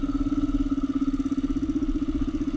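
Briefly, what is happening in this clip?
An ATV's engine runs at a steady, moderate pitch while the quad is ridden along a dirt trail. A few short knocks sound in between.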